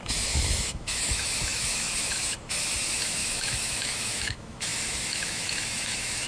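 Aerosol spray paint can hissing in about six sprays, each half a second to two seconds long with short breaks between them.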